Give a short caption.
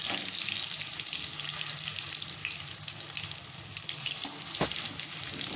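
Raw banana kofta balls deep-frying in hot oil in a kadhai.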